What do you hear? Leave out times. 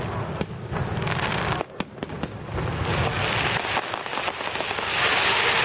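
Fireworks display.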